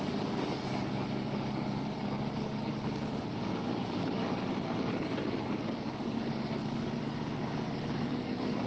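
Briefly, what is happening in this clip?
Harley-Davidson V-twin motorcycle engine running steadily at road speed as it is ridden.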